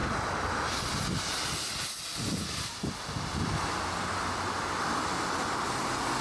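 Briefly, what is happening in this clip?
Saddle tank steam locomotive 'Slough Estates No 3' hissing steam loudly and steadily as it draws slowly alongside.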